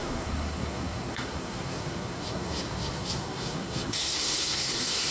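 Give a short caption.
Paintbrush at work with fabric paint: two light clicks against a plastic paint palette.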